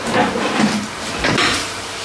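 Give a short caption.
Kitchen handling noises: a string of irregular knocks, bumps and short rattles as things are moved about.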